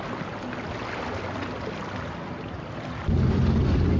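Waves and rushing water with wind, then about three seconds in a sudden, louder low rumble of boat engines with wind buffeting the microphone.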